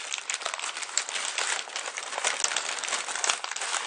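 Butcher paper soaked through with rib fat and juices crinkling and rustling as it is unfolded by hand from a rack of ribs, with a run of small crackles.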